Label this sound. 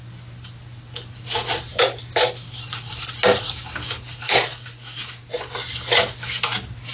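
rope clamp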